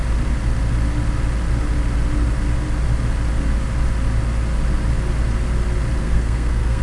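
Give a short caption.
Steady low background hum with faint hiss: room tone with no distinct event.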